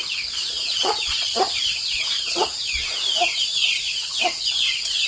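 Chickens clucking and peeping: a dense run of quick, high, falling chirps with a few short lower clucks about once a second, over a steady high hiss.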